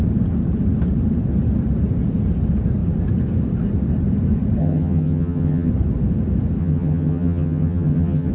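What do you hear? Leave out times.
Steady low rumble inside the cabin of an Airbus A321 airliner on the ground.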